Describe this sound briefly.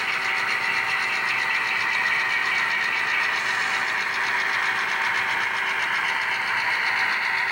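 HO scale model train rolling by.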